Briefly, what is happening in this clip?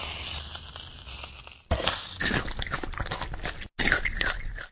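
A knife cutting into a slime-filled glitter novelty cake: four short crunchy strokes.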